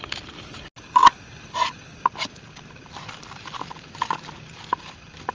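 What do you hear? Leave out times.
Knife chopping lemongrass stalks on a round wooden chopping board.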